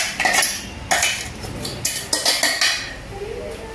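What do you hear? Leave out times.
A metal spoon scraping and knocking inside a stainless-steel mixer-grinder jar as ground rice powder is emptied into a steel bowl.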